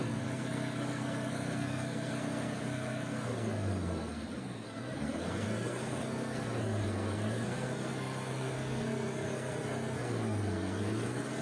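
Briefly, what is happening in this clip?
A 2.9-litre turbo diesel engine in a 2001 Kia Carnival revving with a garden hose running water through its exhaust pipe, so that water sprays from the tailpipe as the pipe is flushed of carbon.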